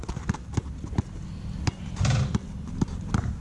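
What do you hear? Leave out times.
A basketball being dribbled on an outdoor court: a run of sharp, irregularly spaced bounces.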